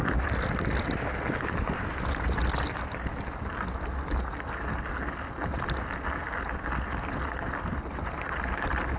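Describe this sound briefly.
Mountain bikes rolling over a gravel dirt track: tyres crunching and parts rattling with many small clicks, over steady wind buffeting the microphone.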